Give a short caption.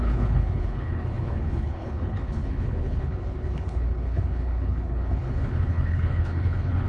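DAF DB250 double-decker bus running on the road: a heavy low diesel rumble with whining tones that rise and fall in pitch as it speeds up and slows down.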